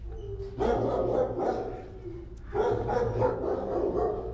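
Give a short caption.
Dogs barking in shelter kennels: a near-continuous run of overlapping barks with a few short lulls.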